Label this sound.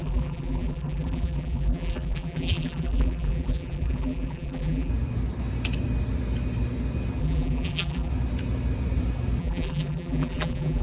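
button clicks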